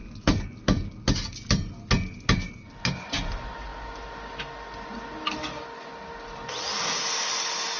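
Hammer blows in an even rhythm, about two and a half a second, stopping about two and a half seconds in. A steady machine hum follows, joined near the end by a loud rushing whir.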